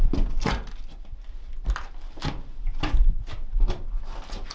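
Footsteps and scuffs on the gritty rock floor of a narrow cave passage: irregular crunching steps about twice a second, with low thumps underneath.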